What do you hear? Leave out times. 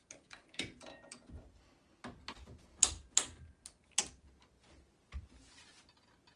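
Scattered clicks and clunks of a long-arm quilting frame being handled, with the frame's ratchet handwheel turned to move the quilt.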